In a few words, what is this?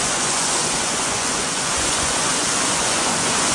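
ship horn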